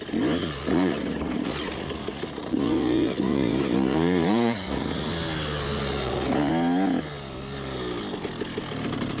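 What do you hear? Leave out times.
85cc two-stroke dirt bike engine revving hard, its pitch repeatedly climbing and dropping back as the throttle is worked on and off.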